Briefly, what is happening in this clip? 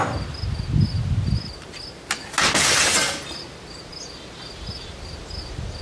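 Scrap debris being thrown out, landing with four loud crashes and clatters and softer thuds and rustles between. Insects chirp steadily and rhythmically throughout.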